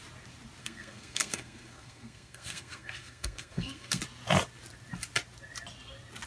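Scattered soft rustles and clicks of hands handling a Baby Alive doll and its diaper, over a faint steady low hum.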